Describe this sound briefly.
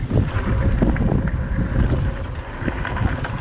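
Mountain bike descending a dry, rocky dirt trail at speed: heavy wind buffeting on the microphone over the rumble of tyres on dirt and loose rock. Frequent short knocks and rattles come from the bike as it goes over bumps.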